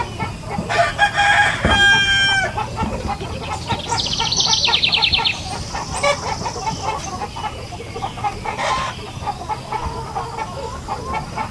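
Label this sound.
chicken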